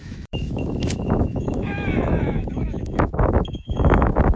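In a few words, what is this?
wind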